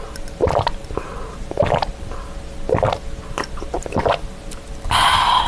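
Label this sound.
swallowing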